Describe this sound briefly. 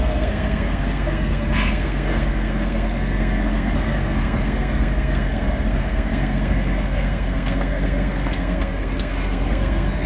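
Engine of heavy demolition machinery running steadily, with scattered sharp knocks and cracks from the work.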